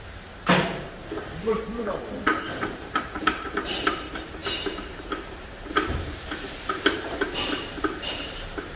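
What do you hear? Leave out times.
Metal clanking and clinking from work on a car lift's column: irregular sharp knocks and short ringing taps.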